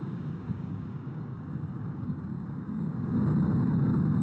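Low, continuous roar of the 2021 La Palma (Cumbre Vieja) eruption's vent while it fountains lava. The roar eases a little through the middle and swells louder about three seconds in.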